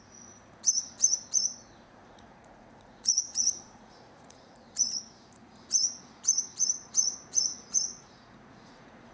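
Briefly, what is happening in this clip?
Hand-reared turquoisine grass parrot chick (Neophema pulchella) giving short, high-pitched begging chirps over and over, often in quick pairs or threes, the hunger calls of a nestling at feeding time.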